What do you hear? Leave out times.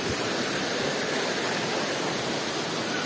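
A shallow, rocky stream of water rushing steadily over the stones.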